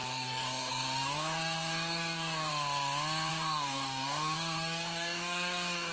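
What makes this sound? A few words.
chainsaw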